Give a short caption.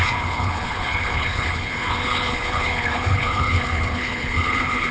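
Snowmobile engine running steadily and faintly at a constant pitch, idling with no revving.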